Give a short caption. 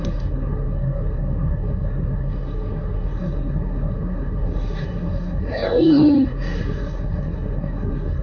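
Steady low hum and rumble inside a parked car's cabin.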